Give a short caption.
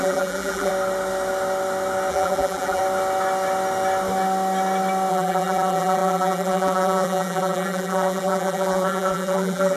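Desktop CNC engraver with a 775 DC spindle motor milling a wooden block: a steady machine hum and whine of several even tones, changing only slightly as the cut goes on.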